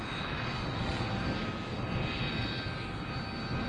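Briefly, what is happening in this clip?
Radio-controlled model helicopter flying overhead: a steady mechanical whine from its motor and rotors, several tones together, rising and falling in pitch as it passes back and forth.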